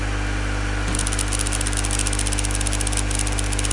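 A steady low electrical hum, joined about a second in by a rapid, faint, high-pitched crackle of fine ticks.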